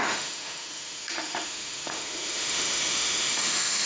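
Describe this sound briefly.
Dental lab micromotor handpiece with a white mounted stone.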